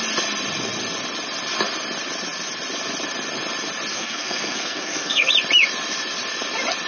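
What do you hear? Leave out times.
Marinated chicken pieces sizzling in hot oil in a frying pan, a faint steady hiss, with a few light clicks as pieces are set down.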